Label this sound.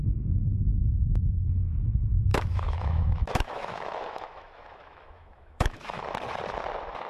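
pistol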